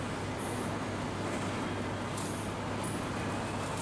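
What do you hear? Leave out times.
HOWO dump truck diesel engines running steadily.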